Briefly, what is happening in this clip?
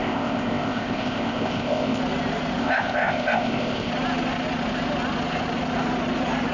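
A steady engine hum, like a vehicle idling, under indistinct talk of people nearby.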